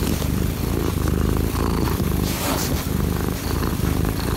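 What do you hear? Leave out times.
Domestic tabby cat purring steadily, close to the microphone, in a low continuous pulsing rumble: a contented cat settled on a lap. A few brief faint clicks sound here and there.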